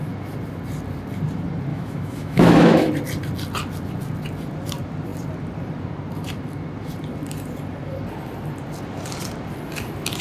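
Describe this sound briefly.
Butcher's knife scraping and cutting along a beef rib section, with small clicks as the blade catches on bone and the table, over a steady room hum.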